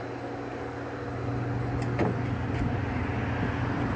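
A steady low electric hum, with a couple of faint clicks a little after two seconds in.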